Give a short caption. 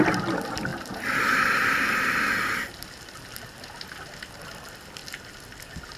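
Scuba diver breathing underwater through a regulator. Bursts of exhaled bubbles alternate with the hiss of the regulator on each inhale, about four breaths with quiet pauses between them.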